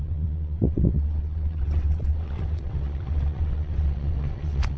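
A vehicle driving, a steady low rumble of engine and road noise, with wind noise on the microphone and a sharp click near the end.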